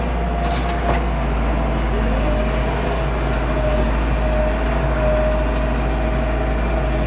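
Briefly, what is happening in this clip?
The Landini Blizzard 65's Perkins 4.0-litre four-cylinder diesel running steadily.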